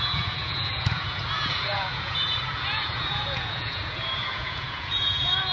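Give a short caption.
Din of a large indoor volleyball tournament hall: many voices talking at once.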